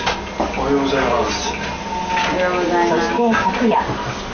Japonia, Tōkyō-to, Taitō-ku, Asakusa, サニー - sunny cafe
inside a small cafe in Asakusa. most of the interior are clocks ticking constantly. owner talking to local customers. customers reading newspapers and talking. tv show and commercials above. (roland r-07)